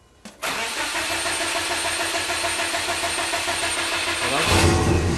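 Turbocharged Subaru Legacy GT engine being cranked by its starter for about four seconds, then firing and running louder near the end. It is a hard start after a Stage 2 flash, which the owners put down to a mass airflow sensor problem or a boost leak.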